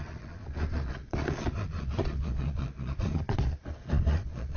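A smooth, bullet-shaped pen rubbed in irregular short strokes along copper tape on slot-car track rails. It is burnishing out the tape's wrinkles so the tape adheres to the metal rails.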